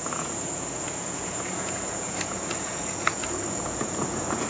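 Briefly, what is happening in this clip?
Steady, high-pitched chorus of insects chirring in the trees.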